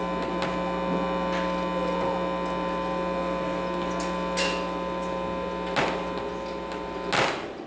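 Steady electrical mains hum, several pitches held together, with a sharp click about five and a half seconds in; the hum cuts off with a thump near the end.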